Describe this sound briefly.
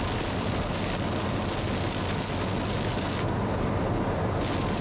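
Rain on a car's roof and windshield and tyres hissing on a wet freeway, heard inside the moving car over a steady low road and engine drone.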